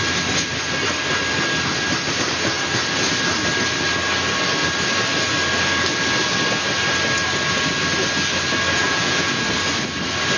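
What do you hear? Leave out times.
Loaded coal cars rolling past at speed: steady rumble and rattle of steel wheels on the rails, with clickety-clack as trucks cross rail joints. A faint steady high-pitched tone runs underneath.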